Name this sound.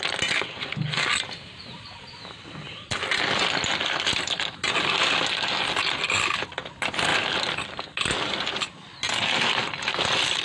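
shellfish in pot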